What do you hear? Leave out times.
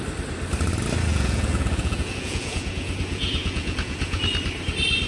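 Bajaj Pulsar 150's single-cylinder engine idling steadily through its muffler, the exhaust note pulsing evenly.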